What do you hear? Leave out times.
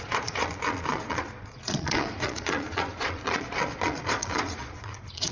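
Razor-blade scraper scraping dried beeswax off the stainless-steel side of a wax melter tank, in rapid back-and-forth strokes.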